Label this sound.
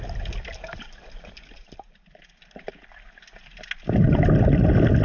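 water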